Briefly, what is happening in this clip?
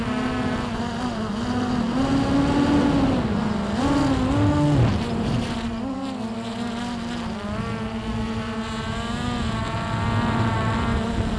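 Hubsan X4 Pro H109S quadcopter's four motors and propellers whining, picked up by its onboard camera, with the pitch wavering up and down continuously as the motor speeds change. The quadcopter is caught in toilet bowl effect, circling out of control.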